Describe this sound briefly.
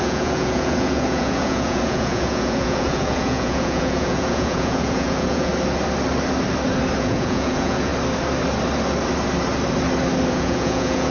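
Electric trains standing at a station platform, the nearest a TEMU2000 Puyuma tilting EMU, giving off a steady hum and rumble.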